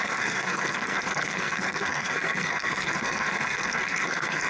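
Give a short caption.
Water from a garden hose pouring into a plastic paddling pool.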